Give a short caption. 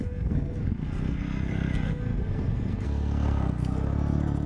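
Motorcycle engine running as the heavily loaded bike rides slowly past.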